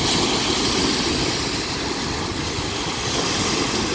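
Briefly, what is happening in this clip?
Sea waves washing against a rocky shore, with wind buffeting the microphone as a steady low rumble.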